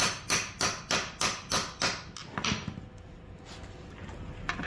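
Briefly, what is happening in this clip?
Hammer tapping on an old 5/8-inch socket to drive a new GM expansion plug into the rear bore of an LS1 V8's crankshaft.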